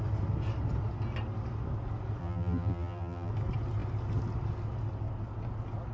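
A small boat's engine running steadily with a low drone under wash and wind noise, getting a little quieter near the end.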